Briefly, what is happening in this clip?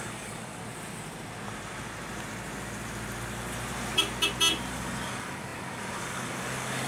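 Steady road-traffic noise heard from inside a car in slow, congested traffic, with passing buses and cars.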